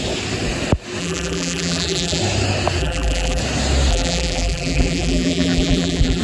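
City transit bus approaching on a flooded, rain-soaked road: a low engine rumble builds over steady hiss from tyres and spray on the wet pavement. A sharp click about half a second in.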